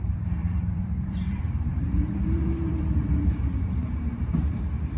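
Motor vehicle engine running with a steady low rumble; its pitch rises and falls once about two seconds in.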